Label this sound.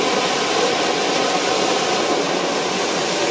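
firework fountain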